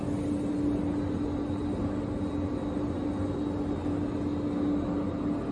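Vertical lathe running as it machines a slewing bearing ring: a steady machine drone with one constant tone held throughout.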